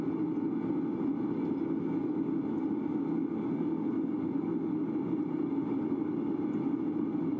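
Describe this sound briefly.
Gas forge burner running steadily, a dense low rush of flame.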